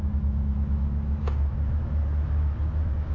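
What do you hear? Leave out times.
Steady low rumble of wind on the microphone and road noise from a moving bicycle, with traffic from the road alongside.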